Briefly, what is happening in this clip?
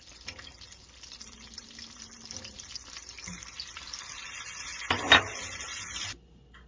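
Butter melting and sizzling in hot olive oil in a frying pan, the hiss growing louder.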